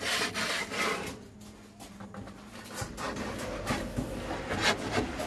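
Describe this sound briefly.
Repeated scraping strokes, rough and rasping, as droppings are scraped and pushed out of a pigeon loft.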